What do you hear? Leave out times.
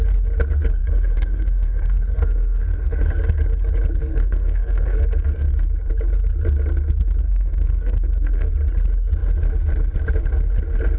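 Rutschebanen wooden roller coaster train running along its track: a steady low rumble of the wheels with a steady whine above it, unbroken throughout.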